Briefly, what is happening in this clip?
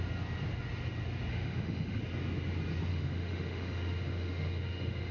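MBTA commuter rail passenger coaches rolling steadily past over a street grade crossing behind a diesel locomotive, with the crossing signal's bell ringing steadily throughout.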